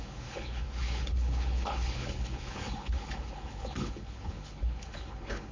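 Table knife scraping around the inside edge of an aluminium cake tin to loosen a baked cake, with light clicks of the blade on the metal, the loudest about four seconds in.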